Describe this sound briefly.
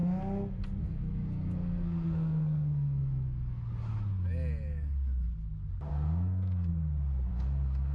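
Nissan 350Z's 3.5-litre V6, heard from inside the cabin, freshly tuned. It revs up and falls back through gear changes several times.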